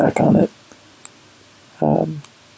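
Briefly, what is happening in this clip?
A man's voice in three brief murmured sounds, with a faint click or two between them; otherwise near silence.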